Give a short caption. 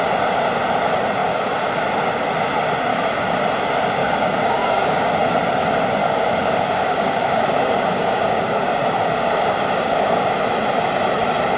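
A steady, unchanging mechanical drone with many evenly spaced overtones, like an engine running at constant speed.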